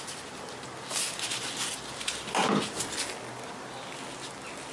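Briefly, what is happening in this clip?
Gloved hands handling a coil of silicone vacuum hose: faint rustling and handling noise.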